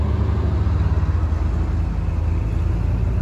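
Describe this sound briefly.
Heavy trucks' diesel engines running under load as they climb a steep grade, a continuous low drone.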